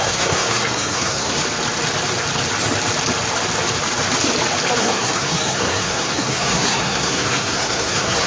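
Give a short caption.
Spring water pouring steadily from a pipe spout onto rocks and into a shallow pool.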